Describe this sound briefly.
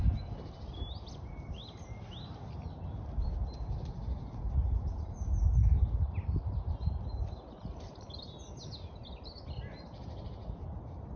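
Wild birds singing and chirping, short high calls scattered throughout over steady low background noise.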